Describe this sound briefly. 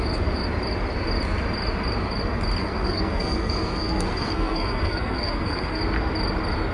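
Airbus A330-200 jet engines running at taxi power, a steady rumble that eases off slowly. Insects in the grass chirp in a rapid, even pulse over it.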